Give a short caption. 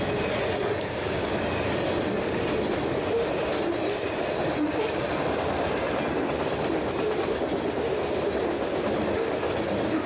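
BNSF diesel freight train passing close by.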